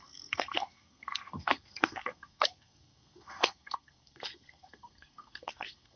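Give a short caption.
Light clicks and knocks of rod, reel and body moving in a plastic Hobie kayak.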